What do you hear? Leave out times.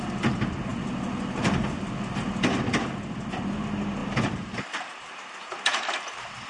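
Automated side-loader garbage truck.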